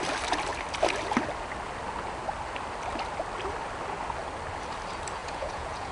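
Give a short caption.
Shallow river flowing steadily over a stony bed.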